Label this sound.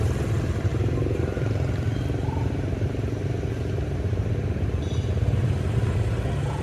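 engine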